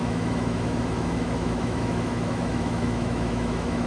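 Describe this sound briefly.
1983 Whirlpool heat pump outdoor unit running with a steady compressor and fan hum.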